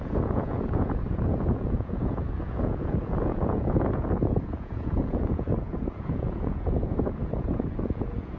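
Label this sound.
wind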